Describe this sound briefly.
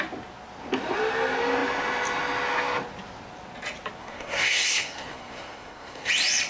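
A few light clicks.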